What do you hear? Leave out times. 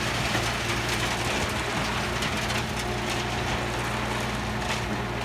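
Schwing Stetter SLM 4000 self-loading concrete mixer's diesel engine running steadily, with a continuous hiss and rattle over it.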